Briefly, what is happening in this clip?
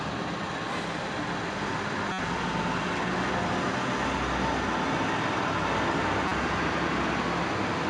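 Steady heavy rain pouring onto a street.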